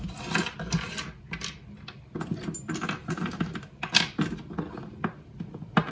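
Small metal charms and letter tiles clicking and clinking irregularly as a hand sorts and slides them around a wooden tray, a few clicks sharper than the rest.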